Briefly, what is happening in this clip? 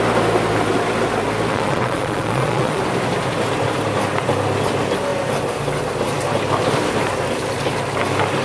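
4x4 vehicle crawling over a rocky dirt track: a steady engine drone under a continual clatter of rattles and knocks from the body and suspension on the rough ground.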